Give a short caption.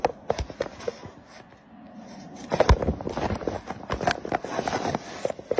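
Irregular rustling, tapping and scraping on cardboard as a kitten moves and paws inside a cardboard box.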